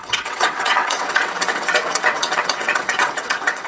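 Audience applauding, a dense patter of hand claps that thins out near the end.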